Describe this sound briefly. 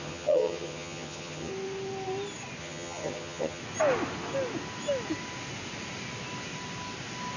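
Samoyed dogs whimpering.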